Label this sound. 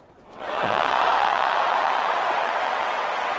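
crowd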